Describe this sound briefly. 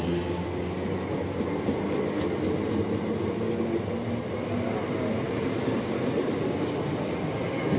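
Electric multiple-unit passenger train running past along the platform, a steady rumble of wheels on rail.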